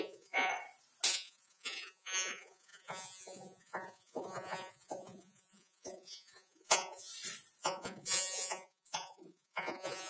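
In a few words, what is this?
stirring pan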